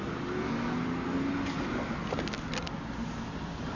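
Street traffic: cars passing on the road beyond the tracks, one engine rising in pitch as it pulls away, over a steady low rumble, with a few short clicks about halfway through.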